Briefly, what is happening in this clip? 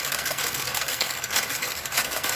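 Brother KG-93E motorised garter carriage running along a knitting machine's needle bed: a steady motor hum with frequent irregular clicks as it works the needles.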